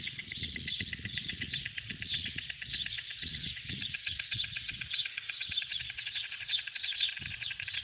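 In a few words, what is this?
white stork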